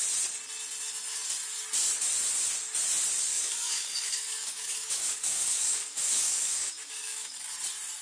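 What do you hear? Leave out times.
Automatic trim saw machine cutting white trim moulding.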